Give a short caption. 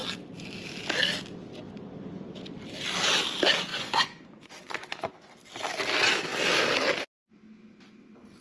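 Blue painter's tape being peeled off a painted engine block in several rough tearing pulls, with crinkling as the peeled tape bunches up.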